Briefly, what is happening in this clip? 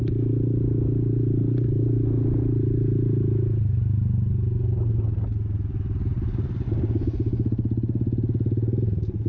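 Honda MSX 125's single-cylinder four-stroke engine running as the motorcycle is ridden, its note shifting in a few steps along the way.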